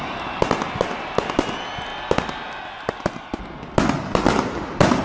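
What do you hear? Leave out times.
Aerial fireworks going off: a quick run of sharp bangs and crackles.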